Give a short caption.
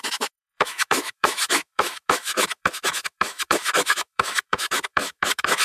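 Chalk scratching on a blackboard in runs of quick, short strokes, broken a few times by brief silences.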